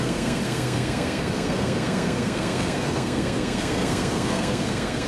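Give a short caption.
Empty Union Pacific coal train's cars rolling past: a steady, continuous rumble and clatter of steel wheels on the rails.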